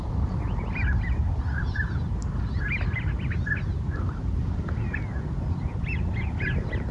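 A flock of wild ducks calling, with many short, high calls scattered and overlapping all through, over a steady low rumble.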